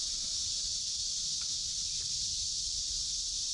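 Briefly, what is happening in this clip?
Chorus of kuliglig (cicadas) calling in a steady, unbroken high-pitched drone.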